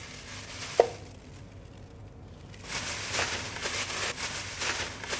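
Plastic bag rustling and crinkling as floured lamb shanks are shaken inside it to coat them, in quick repeated strokes from about two and a half seconds in. A single sharp tap about half a second in.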